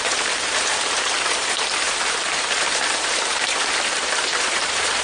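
Steady heavy rain falling, a dense patter of many small drops.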